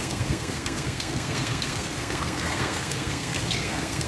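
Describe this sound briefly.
Heavy rain falling steadily: a dense, even hiss with scattered sharp ticks of drops striking nearby surfaces.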